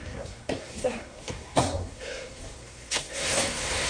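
A few faint knocks and handling noises, then near the end a hiss rises: hot water spraying out under pressure from a leaking pipe.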